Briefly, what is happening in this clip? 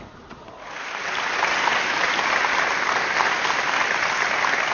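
A few sharp knocks.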